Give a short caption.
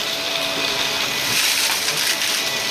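Shark upright vacuum cleaner running steadily over carpet while the crunchy debris it picks up crackles and rattles up through the brushroll and hose.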